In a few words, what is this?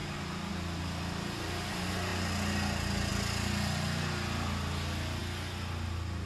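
auto-rickshaw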